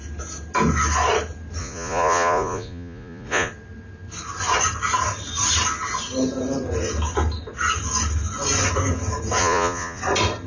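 Steel spoon stirring and scraping round a stainless-steel bowl, whisking a thin maida-and-water batter, in irregular strokes with a short lull and a sharp clink a little under three and a half seconds in.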